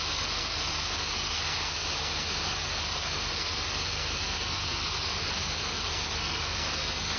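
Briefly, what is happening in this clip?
Heavy rain pouring steadily, over the low, steady rumble of a diesel locomotive's two-stroke EMD engine running.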